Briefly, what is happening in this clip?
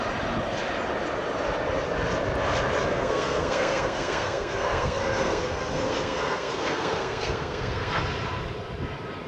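Airbus A319-112 airliner's CFM56 turbofan engines on final approach.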